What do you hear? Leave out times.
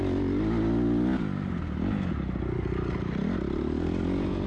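Off-road motorcycle engine ridden on a dirt track, its pitch climbing and dropping again and again as the throttle is opened and closed.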